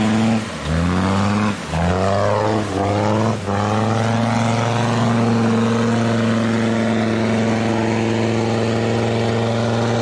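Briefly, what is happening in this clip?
Land Rover Discovery TD5's five-cylinder turbodiesel engine revving hard.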